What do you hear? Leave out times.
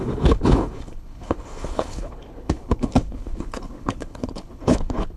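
Cardboard shipping box being opened by hand: packing tape tearing and cardboard scraping and rustling in irregular bursts.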